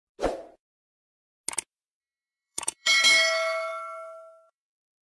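A short low thump, two quick clicks, then a loud bell-like ding that rings with clear overtones and fades out over about a second and a half.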